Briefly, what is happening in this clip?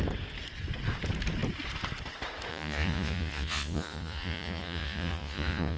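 Wind buffeting an action camera's microphone on a fast downhill mountain-bike run, with a heavy low rumble and many short knocks and rattles from the bike going over rough ground.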